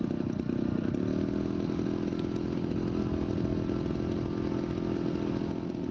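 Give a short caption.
Single-propeller engine of a large radio-controlled warbird model aircraft. For the first part it runs hard and steady.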